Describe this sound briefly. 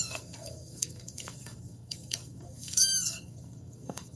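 Young kittens meowing.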